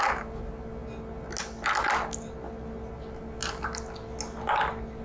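Ice cubes clinking against the glass in a tall tumbler as a bar spoon lifts and stirs them, with a handful of short clinks about a second apart.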